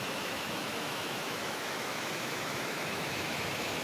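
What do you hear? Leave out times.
Steady rush of fast-flowing river water over rapids, an even hiss without breaks.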